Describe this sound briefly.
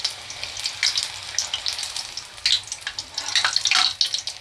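A maida puri deep-frying in hot oil in an aluminium kadai, the flame turned low.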